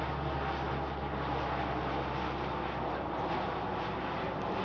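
Lockheed C-130 Hercules four-engine turboprop passing low overhead, its engines and propellers giving a steady low drone.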